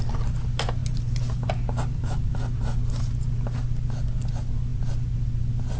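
Scratching strokes on paper from a drawing tool, a series of short scrapes at an uneven pace, over a steady low hum.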